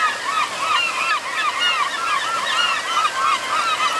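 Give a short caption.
A large flock of gulls calling over one another in a constant din of short, repeated cries, over the steady rush of a stream's rapids.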